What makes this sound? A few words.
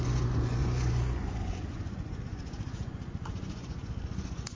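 scooter engine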